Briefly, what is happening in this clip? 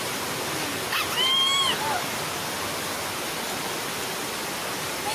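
Baby macaque crying.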